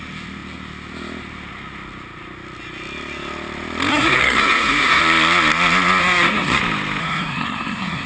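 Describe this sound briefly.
Motocross bike engine under hard riding, revving up in rising sweeps and easing off.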